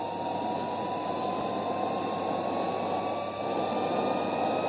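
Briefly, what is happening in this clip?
Homemade miniature turbojet engine spooling up during a manual start: a whine that rises steadily in pitch over a rushing roar that grows slowly louder.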